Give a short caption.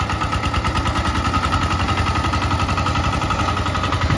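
Single-cylinder diesel engine of a two-wheel walking tractor (power tiller) running with a steady rhythmic chug.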